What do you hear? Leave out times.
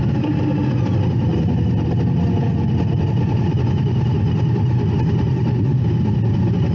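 Indian Scout Bobber's V-twin engine running steadily while riding at road speed.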